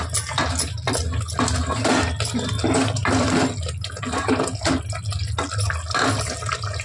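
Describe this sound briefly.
Wooden spatula stirring a watery curry in an aluminium pot, with repeated scrapes and knocks against the metal and liquid sloshing.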